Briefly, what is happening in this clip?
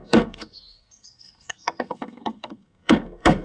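A wooden stick batoning a bushcraft knife into a timber beam to cut notches: bursts of several quick, sharp wooden knocks, with short pauses between the bursts.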